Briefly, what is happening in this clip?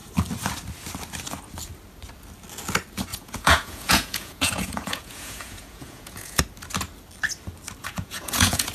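Brown parcel tape being peeled and ripped off a cardboard shipping box, with the cardboard flaps scraping and rustling as they are opened. The sounds come in irregular rips, with a few sharp clicks.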